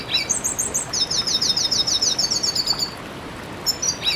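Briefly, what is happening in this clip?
Red siskin singing: long runs of rapid, high twittering trills and buzzy notes, broken by short pauses, over a steady rushing background noise.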